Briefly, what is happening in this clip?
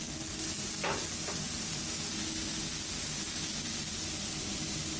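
Raw beef burger patties sizzling on a hot ribbed grill plate: a steady frying hiss.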